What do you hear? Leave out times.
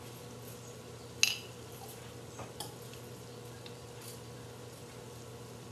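Stainless-steel turkey baster clinking against a glass canning jar and a steel wok while grease is drawn up and squirted out.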